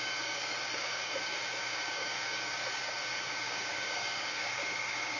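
Craft heat gun blowing to dry wet acrylic paint, heard only faintly as a steady hiss with a thin whine because the webcam's microphone turns itself down against it; it stops just before the end.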